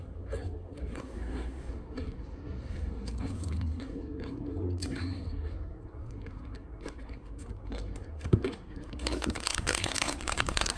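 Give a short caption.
Close-up biting, crunching and chewing of a chamoy pickle wrapped in fruit roll-up and stuffed with Takis chips.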